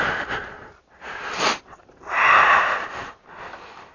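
A person breathing loudly close to the microphone: three breaths, the third the longest and loudest.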